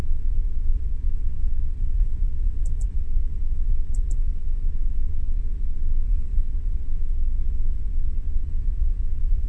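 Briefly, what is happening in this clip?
Steady low rumble of the Audi S7 idling, heard inside the cabin. Several short double clicks from the touchscreen as menu items are tapped.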